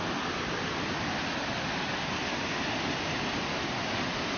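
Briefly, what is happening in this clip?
Victoria Falls, the Zambezi River's great waterfall: a steady, even rush of falling water.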